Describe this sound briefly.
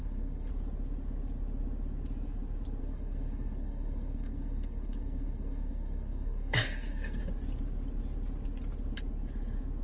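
Steady low rumble inside a car's cabin.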